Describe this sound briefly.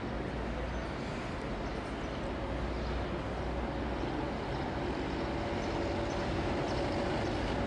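Rumble of a train running on the rails, slowly growing louder as it approaches.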